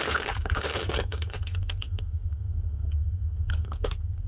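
Clear plastic packaging bag crinkling in the hands, a dense rustle in the first second, then scattered light crackles and clicks.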